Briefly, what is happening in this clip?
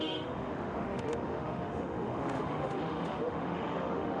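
Busy street ambience: steady traffic noise mixed with crowd chatter.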